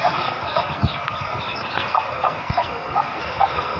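Short bird calls, most likely fowl, repeated two or three times a second over a steady rush of wind and waves. One sharp click comes a little under one and a half seconds in.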